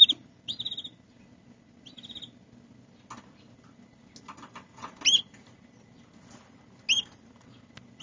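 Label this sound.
canary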